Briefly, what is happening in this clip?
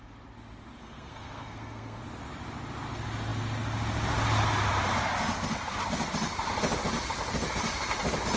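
An LNER InterCity 125 High Speed Train passing along the platform: the diesel hum of power car 43306's MTU V16 engine builds as it nears.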